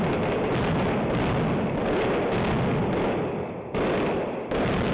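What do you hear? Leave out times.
Mascletà firecrackers going off.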